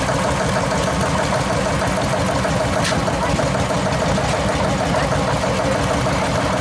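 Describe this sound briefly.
Vintage single-cylinder stationary engines with large flywheels running steadily.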